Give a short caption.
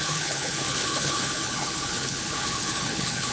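CNC cutting torch burning circles out of thick steel plate: the cutting jet hisses steadily, with a faint steady hum underneath.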